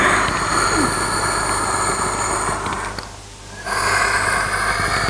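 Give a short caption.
A woman's long breaths.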